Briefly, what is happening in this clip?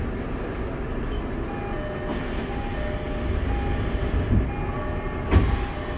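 Kobe Municipal Subway 6000 series train running, heard from inside the car: a steady rumble of wheels and running gear.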